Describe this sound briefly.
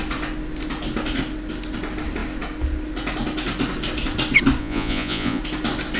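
Typing on a computer keyboard.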